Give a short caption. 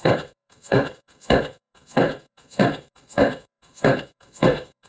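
A knife chopping a carrot on a wooden cutting board, in a steady, even rhythm of sharp chops.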